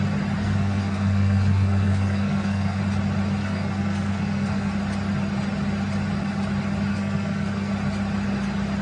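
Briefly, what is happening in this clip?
A steady low hum over a constant hiss.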